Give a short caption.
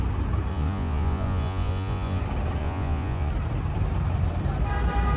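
Street traffic.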